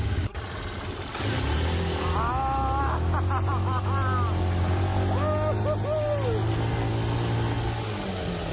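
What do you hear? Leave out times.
Quad bike engine running at a steady pitch as it is ridden over sand, with a man's voice calling out over it.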